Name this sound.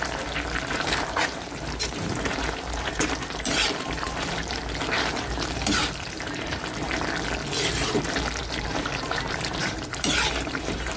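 simmering pot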